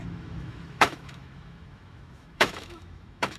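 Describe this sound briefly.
Four sharp wooden cracks as a tool strikes the boards of a wooden frame.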